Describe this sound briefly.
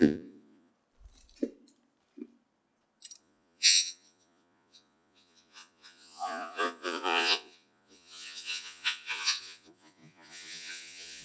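Parcel unboxing with no speech.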